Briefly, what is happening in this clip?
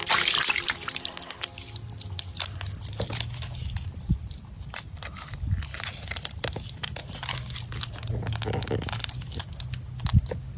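Hands handling a mud crab in shallow muddy water: faint wet squelches and small splashes with scattered clicks.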